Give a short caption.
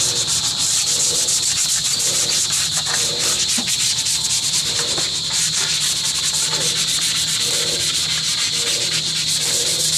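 Hand sanding of the painted steel cab panel of an old Isuzu dump truck.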